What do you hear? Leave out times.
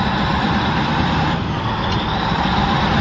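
Large Caterpillar crawler bulldozer's diesel engine running steadily under load as it climbs onto a low-loader trailer.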